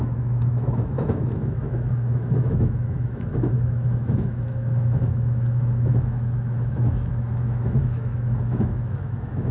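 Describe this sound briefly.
Cabin noise inside an N700S Shinkansen car as the train pulls away and gathers speed: a steady low hum and rumble of the running gear. Faint tones rise slowly in pitch, and irregular clicks and knocks come from the wheels.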